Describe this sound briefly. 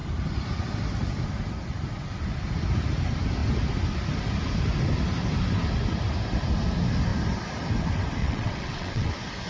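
Wind buffeting the phone's microphone over surf breaking and washing up the beach.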